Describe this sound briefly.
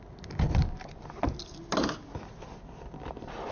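Cardboard trading-card hobby box being cut open with a box cutter and handled on a table: scattered knocks, clicks, scrapes and rustles.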